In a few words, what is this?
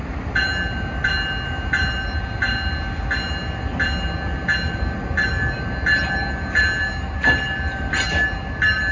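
train bell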